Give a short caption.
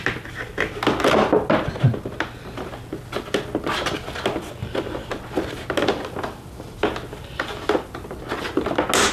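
Irregular plastic clicks, knocks and rustles as a replacement plastic grille insert is handled and its clips are pressed into the front bumper cover.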